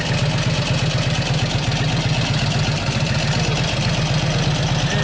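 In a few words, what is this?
motorcycle engine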